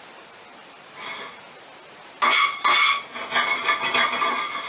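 Spoon stirring black peppercorns in a dry skillet while they roast: two sharp clanks against the pan about two and a half seconds in, then rattling and scraping of the spoon and peppercorns in the pan.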